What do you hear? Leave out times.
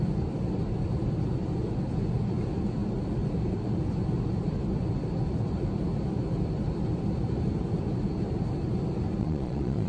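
Airbus A350-900 cabin noise during the climb after takeoff, heard from a window seat: a steady, even rumble of Rolls-Royce Trent XWB engine and airflow noise.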